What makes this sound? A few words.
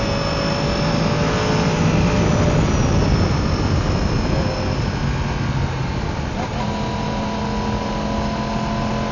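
motorcycle engine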